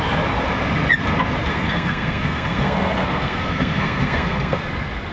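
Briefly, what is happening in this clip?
Two steam tank engines, GWR 813 and 7714, double-heading a passenger train pass close by with rapid, sharp exhaust beats.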